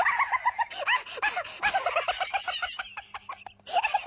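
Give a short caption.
Budgerigars chattering: a fast run of short chirps, whistles and clicks.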